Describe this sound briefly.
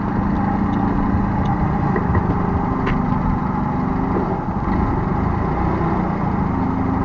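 Cat 2C6000 propane forklift's engine running, its pitch dipping and shifting now and then as it takes load while the forks and mast are worked.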